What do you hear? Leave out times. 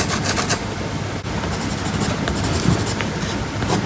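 Colored pencil scratching faintly on paper in quick, repeated strokes.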